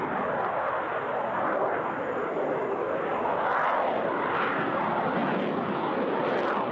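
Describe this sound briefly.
Aero L-159 ALCA's single turbofan engine running as the jet flies past overhead.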